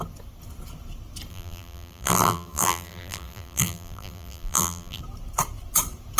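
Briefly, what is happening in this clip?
Metal spoon clinking and tapping against a stainless steel canning funnel and jar as marinated eggplant is pressed down into the jar to push out air bubbles. About ten irregular clicks.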